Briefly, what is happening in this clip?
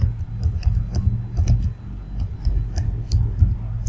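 Computer keyboard keys clicking in an irregular run as a password is typed, over a low steady hum.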